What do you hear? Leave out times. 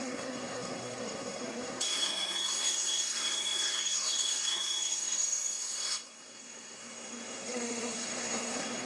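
Craftsman bench-top band saw running with a steady motor hum.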